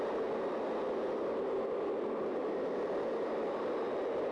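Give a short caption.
Rotary floor machine spray buffing, running with a steady multi-tone hum.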